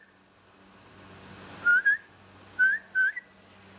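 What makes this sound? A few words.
cockatoo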